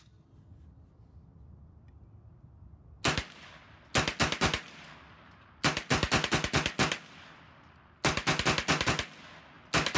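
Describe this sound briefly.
Colt 9mm AR-pattern blowback carbine firing single shots, quick pairs and rapid bursts of several rounds each.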